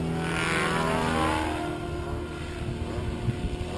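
Goblin 700 electric RC helicopter flying overhead: a steady drone of the main rotor and drive. From about half a second in, a brighter whooshing sound rises and its pitch spreads and shifts for a second or so as the helicopter manoeuvres.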